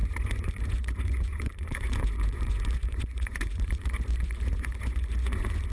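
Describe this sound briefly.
Loud, steady wind rumble buffeting the microphone of a camera mounted on a mountain bike as it rides down a rough, muddy trail, with constant small knocks and rattles from the bike jolting over the ground.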